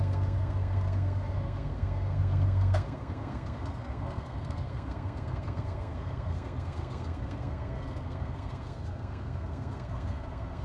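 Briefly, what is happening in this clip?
Rubber-tyred Mitsubishi Crystal Mover LRT train running along its concrete guideway, heard from inside the front car: a steady rumble.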